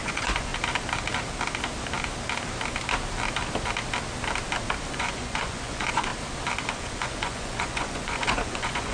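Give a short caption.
Hands and a small tool working on the plastic back case and battery compartment of a Casio fx-7400G Plus calculator during reassembly: an irregular patter of light plastic clicks and taps, with a few sharper clicks.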